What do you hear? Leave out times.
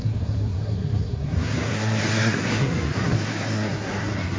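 A boat engine runs with a steady low hum as the boat moves across the river.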